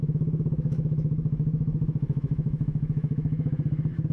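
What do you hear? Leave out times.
Kawasaki Z125 Pro's single-cylinder engine through its new aftermarket exhaust, pulling through the gears.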